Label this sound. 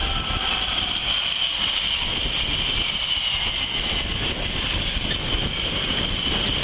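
train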